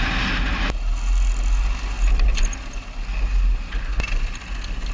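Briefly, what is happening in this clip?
Adventure motorcycle riding slowly over a rough grass field, its engine under heavy wind rumble on the camera's microphone.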